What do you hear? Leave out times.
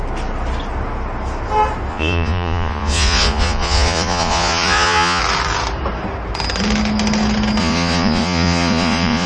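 Tyre changer at work.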